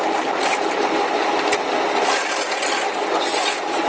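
Airliner cabin noise: the jet engines and air rushing through the cabin in a steady loud roar with a steady hum under it, and one sharp click a little under two seconds in.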